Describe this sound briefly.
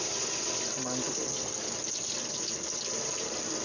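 Kitchen tap running steadily into the sink, a constant hiss of water, with a few sharp clicks scattered through it.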